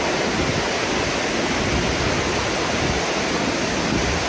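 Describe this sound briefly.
Ocean surf washing steadily onto a sandy beach, a continuous rushing hiss with no distinct events.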